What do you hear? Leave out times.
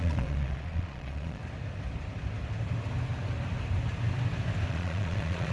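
Stock 2021 Toyota Tacoma TRD Off-Road's engine running low and steady as the truck crawls slowly over rock, getting gradually louder as it comes closer.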